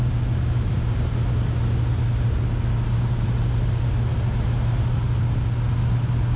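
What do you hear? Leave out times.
Motorcycle engine running at a steady road speed.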